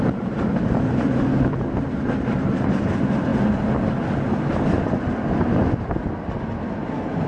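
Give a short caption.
Tram running on its rails, heard from inside the car: a steady rumble with a low hum and scattered clacks from the wheels.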